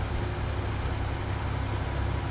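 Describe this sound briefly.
Bus engine and road noise heard from inside the bus cabin while it drives along a highway: a steady low rumble.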